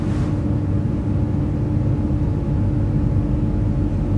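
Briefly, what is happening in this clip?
Hamburg DT4 metro train standing at a platform, heard from inside the car: its onboard equipment runs with a steady hum and a constant tone.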